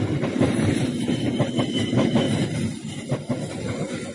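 Passenger coaches of the Taksaka express train rolling past on the rails, with repeated clacks of the wheels over the rail joints. The sound fades over the last second or two as the train moves away.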